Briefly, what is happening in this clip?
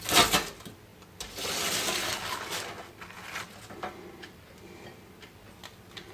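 A plastic spoon scooping diced potato and sausage hash off a parchment-lined baking sheet.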